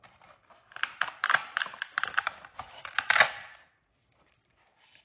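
A quick run of sharp plastic clicks and rattles as a 1/24-scale Axial SCX24 Dodge Power Wagon RC truck is handled and its plastic body is opened off the chassis. The clicks start about half a second in and last about three seconds.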